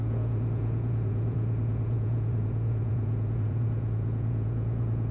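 John Deere 7800 tractor's six-cylinder diesel engine running steadily, heard from inside the cab while the tractor backs up slowly in a powershift reverse gear.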